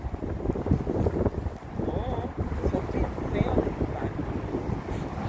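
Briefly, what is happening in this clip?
Wind buffeting the microphone in an uneven, fluttering rumble.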